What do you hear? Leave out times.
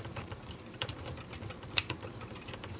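Metal screwdriver turning a small screw into a plastic toy figure's leg, with faint irregular clicks and ticks from the screw and from plastic parts being handled.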